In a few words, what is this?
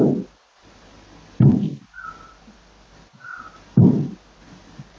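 knock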